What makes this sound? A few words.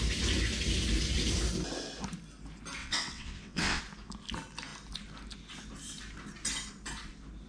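dog claws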